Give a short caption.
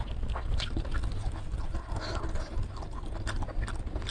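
Close-miked chewing and crunching of crispy fried chicken (ayam geprek) eaten by hand with rice: a steady run of short crunchy bites and mouth clicks.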